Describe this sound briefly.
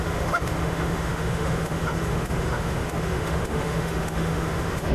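Steady low machinery hum with light taps of a soft-faced mallet on a fuel injector body clamped in a steel vise.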